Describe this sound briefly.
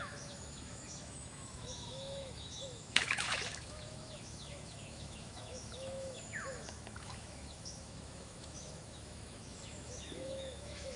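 Outdoor ambience of birds calling.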